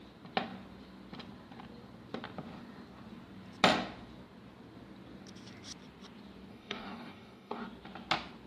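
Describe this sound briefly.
Kitchen knife chopping almonds and cashews on a plastic cutting board: irregular clicks and taps of the blade through the nuts onto the board, with two louder knocks.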